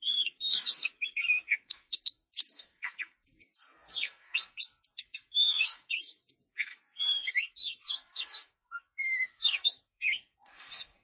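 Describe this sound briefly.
Oriental magpie-robin singing: a long run of quick, varied high whistles and chirps with short pauses between phrases.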